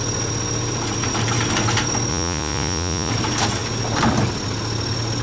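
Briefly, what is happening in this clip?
Natural-gas McNeilus automated side-loader garbage truck idling.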